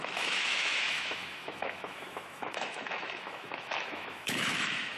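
Fireworks and firecrackers going off: a crackling hiss swells in the first second or so, small pops and cracks are scattered throughout, and one loud bang comes about four and a half seconds in.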